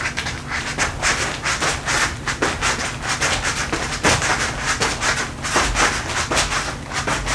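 Beaded moccasins scuffing and shuffling on a foam floor mat in quick dance footwork, the heels twisting out and in while stepping backwards. It comes as a run of short scrapes, several a second.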